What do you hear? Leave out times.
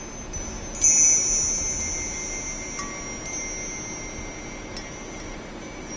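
Chimes ringing in irregular clusters of strikes, high bright tones that fade slowly between clusters.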